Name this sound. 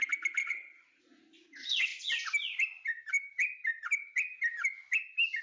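bulbul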